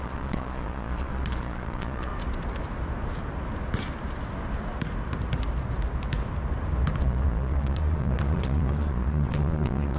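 Scattered sharp knocks of a basketball bouncing on an outdoor asphalt court, over a steady low rumble that grows louder about two-thirds of the way through.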